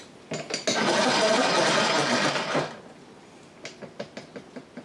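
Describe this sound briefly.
Milling machine spindle running as a tap held in its drill chuck power-taps drilled holes, stopping and restarting with clicks between holes.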